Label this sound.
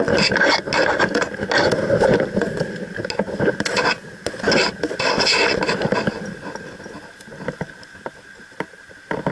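handling noise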